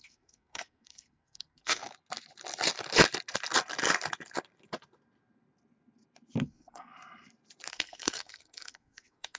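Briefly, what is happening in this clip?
Foil baseball card packs being torn open and their wrappers crinkled, with cards handled in between.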